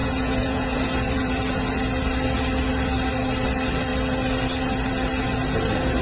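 Steady electrical hum over an even background hiss, with a single light click about two-thirds of the way through.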